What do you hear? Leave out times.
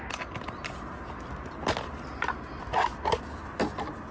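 Small gas lantern being handled on a table.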